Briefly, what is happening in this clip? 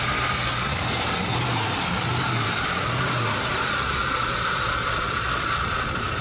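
1957 Chevrolet Nomad's V8 engine idling steadily with the hood open.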